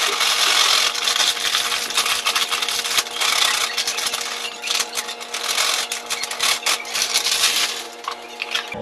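A plastic packet of powdered milk crinkling and rustling as the powder is poured from it into a plastic container. The rapid crackle runs steadily and stops about nine seconds in.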